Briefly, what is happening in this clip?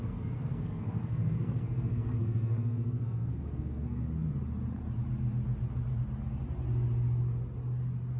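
Low, steady rumble of a motor vehicle running close by, its pitch shifting up and down now and then.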